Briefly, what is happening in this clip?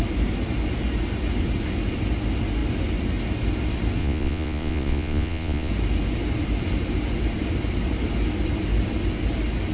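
Steady low roar of engines and airflow inside the cabin of a Boeing 737-800 in flight, even and unchanging throughout.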